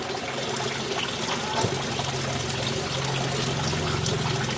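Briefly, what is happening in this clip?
Water trickling and splashing steadily in a koi fry tank, where the surface is churned white.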